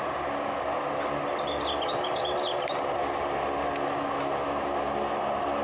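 The four turboprop engines of an Antonov An-12BK running steadily with an even drone as it warms up on the runway before the take-off run. A brief run of high chirps partway through.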